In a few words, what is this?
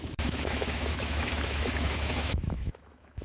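rain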